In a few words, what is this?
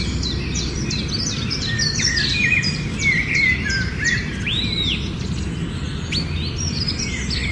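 bird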